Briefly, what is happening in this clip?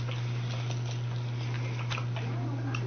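Close-up chewing and tearing of crispy fried chicken by hand, with scattered small crackles and clicks, over a steady low hum.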